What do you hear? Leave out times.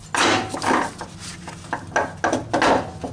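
Metal hand tools clinking and knocking against steel suspension parts during car disassembly.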